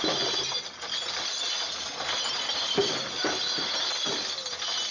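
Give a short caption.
Cement mixer drum tumbling beer bottles dry with a few fist-sized rocks. The glass crashes and clinks continuously, with many sharp smashes as the bottles crack and break up.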